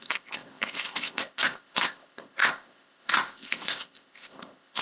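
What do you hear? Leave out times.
Glittery red slime being kneaded, pressed and poked by hand, giving a run of irregular sharp clicks and crackling pops, with a few short pauses.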